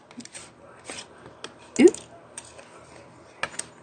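Clear plastic blister packaging of a nail stamper being handled, giving scattered light clicks and crackles, with a brief murmured voice sound about two seconds in.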